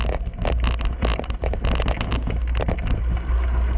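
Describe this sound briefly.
A YT Capra 27.5 mountain bike descending a rough dirt downhill trail, heard from a GoPro mounted on the bike: constant wind rumble on the microphone, tyres rolling and skidding over dirt and rocks, and frequent rattles and knocks from the chain and frame over bumps.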